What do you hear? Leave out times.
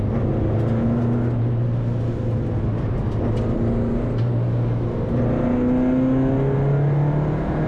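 Renault 5 rally car's four-cylinder engine at full effort, heard from inside the cabin.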